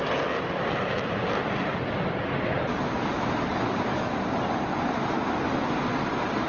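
Jet fighters flying past in formation, their jet engines making a loud, steady roar that starts and stops abruptly with the footage.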